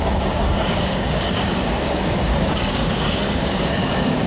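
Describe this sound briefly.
A long freight train of empty container flat wagons passing at speed: a steady rumble and rattle of wheels on the rails.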